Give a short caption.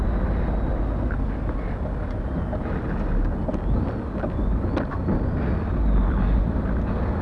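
Heavy truck's diesel engine and road noise heard inside the cab as it drives slowly through a turn: a steady low rumble.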